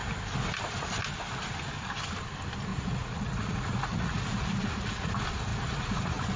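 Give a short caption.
Car driving slowly along a wet, rutted dirt road, heard from inside the cabin: a low engine and tyre rumble, with a few sharp knocks.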